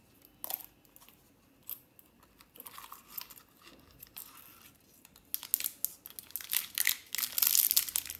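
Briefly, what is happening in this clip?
Plastic candy packaging handled up close: a shrink wrapper crinkling and tearing.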